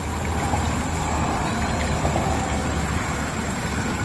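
Steady outdoor rumble and hiss, heaviest in the low end, with no distinct knocks or calls standing out.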